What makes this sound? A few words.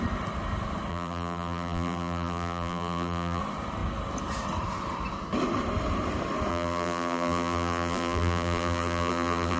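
bulldozer engine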